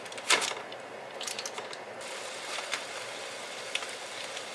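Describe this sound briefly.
Foil-wrapped packets set down in a non-stick frying pan, with sharp knocks and foil crinkling.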